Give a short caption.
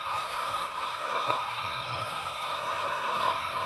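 Skis sliding and scraping over hard, icy groomed snow during a run, a loud continuous hiss.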